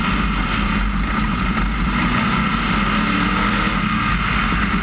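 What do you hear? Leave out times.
IMCA Sportmod dirt-track race car's engine running hard at racing speed, heard from inside the cockpit.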